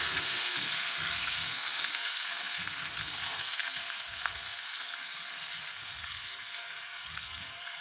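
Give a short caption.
Raw chicken pieces sizzling in hot oil in a wok with sautéed ginger, garlic, onion and chili.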